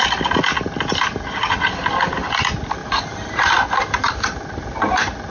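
A series of irregular sharp clicks and taps, a dozen or so, bunched in quick runs and uneven gaps.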